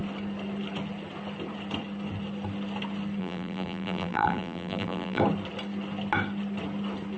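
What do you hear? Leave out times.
Indesit IWUC 40851 front-loading washing machine in its wash phase: the motor hums steadily as the drum turns the wet laundry.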